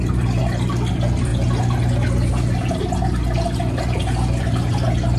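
Fluval 307 canister filter running with its flow control at about half, water running steadily from the outlet into the aquarium over a steady low hum.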